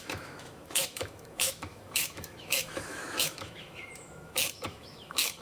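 Sharp, uneven clicks of a hand tool tightening the carburetor mounting bolts on a small two-stroke trimmer engine, drawing the carburetor down onto its gaskets.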